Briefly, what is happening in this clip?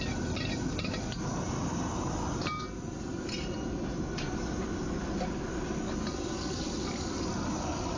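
Stir-frying in a wok over a high-flame gas wok burner.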